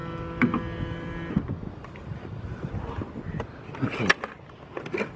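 Hydraulic pump motor of the Mercedes SLK230's retractable hardtop humming steadily, then cutting off about a second in. Scattered clicks and knocks follow, with a sharp click about three and a half seconds in.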